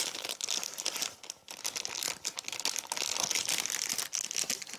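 Crinkly plastic bag crackling and crumpling in the hands as it is twisted and pulled at to tear it open, in irregular bursts with a brief lull about one and a half seconds in.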